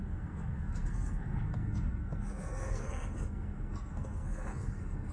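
Steady low rumble of background noise, with faint scratching and a few light clicks as a pencil compass draws an arc on paper.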